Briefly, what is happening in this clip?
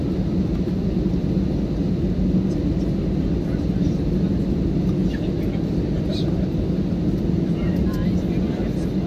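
Steady cabin noise of a jet airliner taxiing on the ground: an even, constant rumble with a low hum from the engines at idle.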